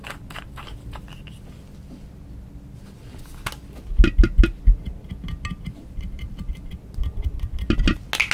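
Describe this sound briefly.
Small plastic makeup cases and pots being handled, prised open and snapped shut, making sharp clicks and light crackling as pink makeup is broken up over a glass dish.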